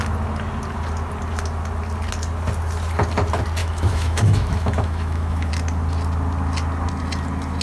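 Cat chewing and biting on a freshly caught small rodent: scattered small wet clicks and crunches, bunching up around the middle with one louder knock. A steady low hum runs underneath.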